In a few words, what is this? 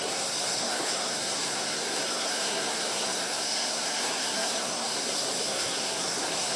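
jet engine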